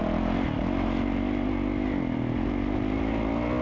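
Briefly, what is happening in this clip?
Dirt bike engine running hard and revving, its pitch rising and falling over and over as the throttle is worked. Loud throughout.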